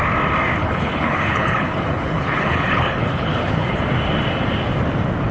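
JNR DE10 diesel-hydraulic locomotive's V12 diesel engine running steadily as the train pulls away over the points. There are three short high-pitched squeals in the first half.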